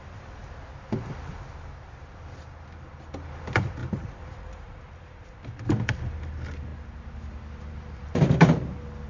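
Beehive equipment being handled: a hive top and a drip tray lifted, set down and slid, giving a handful of separate knocks and scrapes. The loudest cluster of knocks comes near the end.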